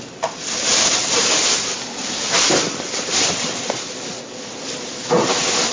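Rustling and scuffling of a cat wrestling and chewing a feather wand toy on carpet. It comes in irregular bursts, with a sharp click about half a second in and another about five and a half seconds in.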